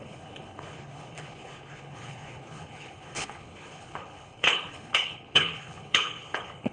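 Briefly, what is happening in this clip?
Wooden rolling pin rolling out a stuffed paratha on a marble slab.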